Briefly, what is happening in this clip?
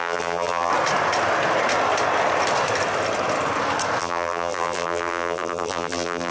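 Model train rolling along metal track, heard from on board a wagon at the rear: a steady rumble of wheels on rail with clattering over the rail joints.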